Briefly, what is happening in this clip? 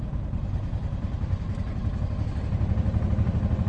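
An auto-rickshaw's single-cylinder engine running steadily as the rickshaw drives through traffic, heard from the passenger seat.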